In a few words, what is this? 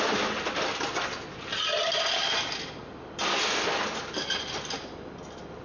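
glass clinking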